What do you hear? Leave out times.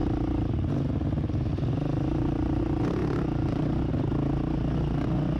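KTM dirt bike engine running at low speed on a wooded trail, its pitch wavering up and down as the throttle is worked.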